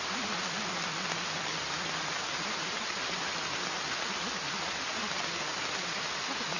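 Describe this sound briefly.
Steady rain sound used as a subliminal masking track, with a faint voice underneath it carrying the hidden affirmations.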